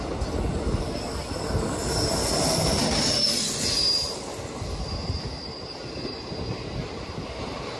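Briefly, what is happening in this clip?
Indian Railways passenger train running through a curve.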